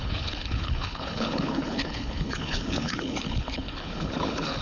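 Mountain bike rolling over a dry, slippery dirt trail: tyres crunching on the surface and the bike rattling, with a few sharp clicks about two to three seconds in.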